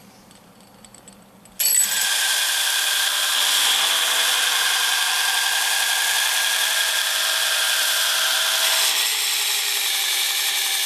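Belt grinder grinding down the threads of a steel threaded rod: a steady, hissing grind with a few held whining tones. It starts suddenly about one and a half seconds in and winds down about a second before the end.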